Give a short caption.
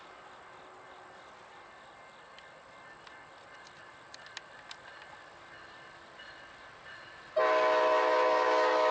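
Union Pacific diesel locomotive horn sounding several notes at once.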